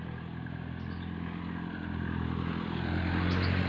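Motor vehicle engine running steadily with road noise, growing louder over the last second or two.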